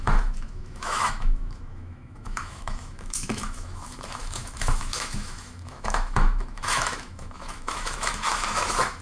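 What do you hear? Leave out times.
Wrappers of 2020-21 O-Pee-Chee Platinum hockey card packs being torn open and crumpled, in irregular bursts of crinkling and tearing with the odd sharp click of handling.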